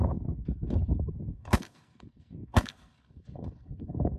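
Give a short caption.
Four loud gunshots from a competitor firing at a kneeling barricade port, spaced unevenly.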